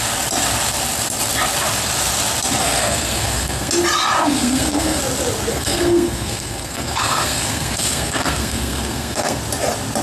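Macaroni and chopped vegetables sizzling in hot oil in a kadhai while a metal spatula stirs them, with a steady hiss and scattered scrapes and clicks of the spatula against the pan, more frequent near the end.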